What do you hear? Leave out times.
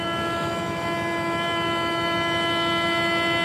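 Portable crankshaft grinding machine running on a crankpin of a MAN 6L32/40 marine diesel, giving a steady whine of several high tones over a low rumble.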